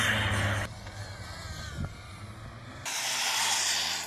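SUV driven hard over loose dry dirt: the engine runs under load while the tyres throw dirt and sand. The sound drops suddenly about a second in and changes again about three seconds in to a mostly hissing spray as the shots cut.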